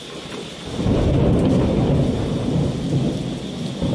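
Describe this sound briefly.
Thunder rolling over steady rain.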